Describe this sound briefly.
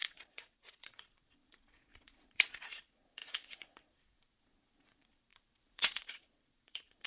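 Hand handling of a metal padlock and a screwdriver: irregular sharp clicks and light scrapes as the screwdriver is worked into the lock body where the core has been pulled out, to turn the mechanism open.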